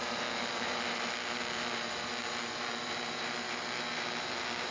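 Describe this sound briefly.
Electric quadcopter motors and propellers buzzing steadily as a DJI F450 quadcopter hovers.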